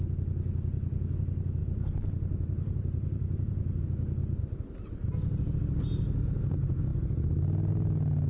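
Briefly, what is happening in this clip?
Yamaha MT-07's parallel-twin engine running at low revs in slow traffic, its note rising and falling with the throttle.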